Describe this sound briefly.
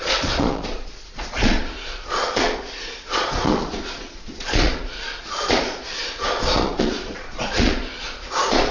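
Burpees on a floor mat.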